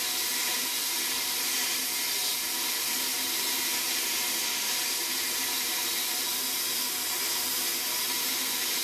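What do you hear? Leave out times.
A few knocks and clatters as a steel bayonet is handled inside a sandblasting cabinet.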